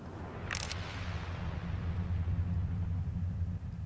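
Steady low rumble with a hum: the background noise of the room recording, with a short sharp knock just under a second in.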